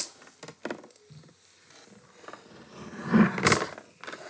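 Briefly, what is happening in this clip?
Irregular rustling, scraping and a few sharp knocks from someone handling things at a desk.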